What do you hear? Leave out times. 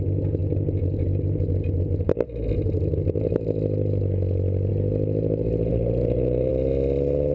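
Triumph sports car's engine, heard from inside the cabin and driven hard, revving up and easing off over and over.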